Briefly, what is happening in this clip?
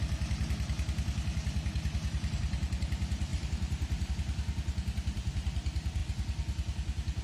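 Diesel tractor engine running steadily, a rapid, even low chugging.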